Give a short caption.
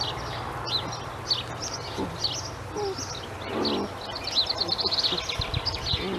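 Birds chirping and singing steadily in the background, many quick high chirps.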